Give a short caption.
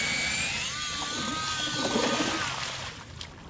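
Power ice auger's motor running hard as it bores into the lake ice.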